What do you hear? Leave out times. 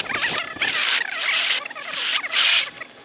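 A scale RC Land Rover Defender 90 crawler's electric drivetrain and tyres grinding and scrabbling in loose sand. It comes in repeated short, irregular bursts of throttle as the truck claws its way up a steep bank.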